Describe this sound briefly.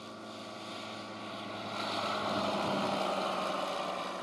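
A single-engine propeller light-sport aircraft flying past low.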